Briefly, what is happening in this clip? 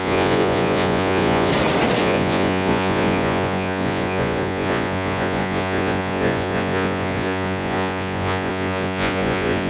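Freight cars rolling past at speed.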